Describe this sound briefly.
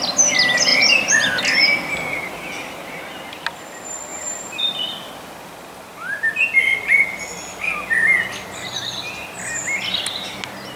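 Southern Class 171 diesel multiple unit fading as it pulls away down the line.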